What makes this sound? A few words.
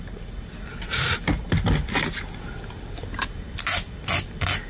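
metal file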